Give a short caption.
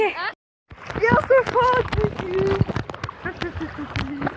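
Boys shouting and laughing as they ride down a water slide, over the rushing hiss of water running down the chute.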